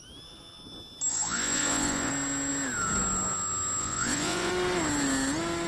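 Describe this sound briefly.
Electric motor and propeller of a radio-controlled model plane, heard on board, whining up to power for the launch and climb, shifting pitch with the throttle.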